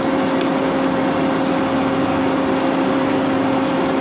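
Pancake batter cooking in a nonstick frying pan: a steady sizzle over a constant low hum.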